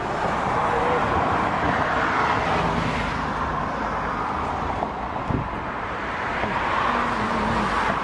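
Steady road traffic noise, swelling and fading slowly as vehicles pass, after a split-second gap at the very start.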